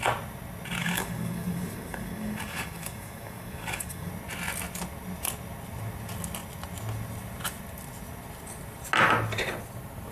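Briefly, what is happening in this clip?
Small carving gouge paring a hand-held wooden carving in short, quiet scraping cuts, with a few sharp clicks.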